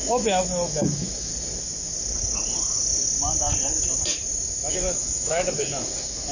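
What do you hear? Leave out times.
A steady, high-pitched insect chorus, with faint voices talking now and then in the background.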